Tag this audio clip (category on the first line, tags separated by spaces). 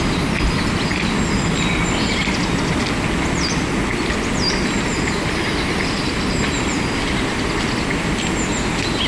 Soundscapes > Nature
field-recording soundscape alice-holt-forest weather-data data-to-sound sound-installation phenological-recording raspberry-pi artistic-intervention modified-soundscape natural-soundscape Dendrophone nature